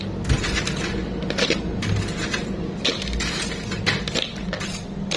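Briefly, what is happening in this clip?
Metal tongs clinking and scraping against a wire fryer basket while crisp fried potato sticks are picked up and dropped into a plastic container: a run of irregular light clicks and rattles.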